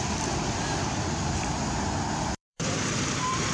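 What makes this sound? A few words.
ambient noise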